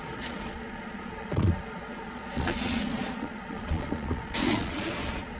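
Malt grain being scooped out of a plastic bin with a plastic scoop and poured, a dry rushing hiss of grain heard a few times, with one sharp knock about one and a half seconds in.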